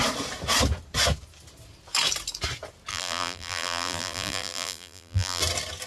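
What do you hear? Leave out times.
Small metal and plastic parts of microwave microswitches being handled, with irregular clicks, clinks and short scrapes in quick runs separated by brief pauses.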